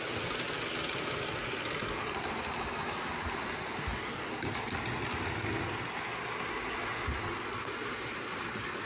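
Toy and model trains running: a steady mechanical rumble of small motors and wheels, with a few faint clicks around the middle.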